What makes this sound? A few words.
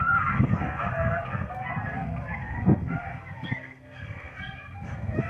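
hound pack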